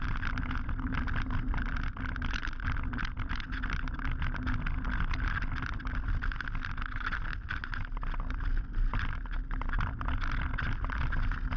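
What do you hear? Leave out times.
Mountain bike riding over a loose gravel track, heard from a handlebar-mounted camera: knobbly tyres crunching on stones and the bike rattling, a constant stream of small clicks and knocks over a low rumble of wind on the microphone.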